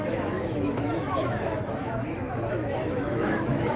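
People's chatter: voices talking steadily around the microphone, with no single clear speaker.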